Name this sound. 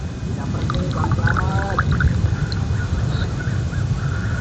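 animal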